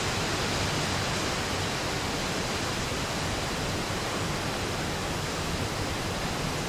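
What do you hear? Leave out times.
Steady hiss of a quiet empty room's recording boosted by 30 dB.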